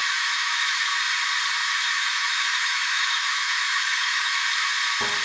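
Steady hiss of a butane soldering iron burning as its hot tip is drawn along a cracked plastic strobe lens to weld it.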